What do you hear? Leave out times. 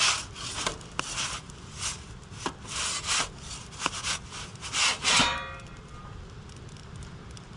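Perforated metal pizza peel scraping against the floor of a charcoal pizza oven as the pizza is slid onto it and turned.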